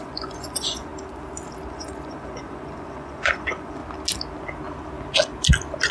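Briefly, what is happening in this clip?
Close-miked chewing of barbecue-glazed pork belly: irregular short wet clicks and smacks of the mouth, with a faint steady hum underneath.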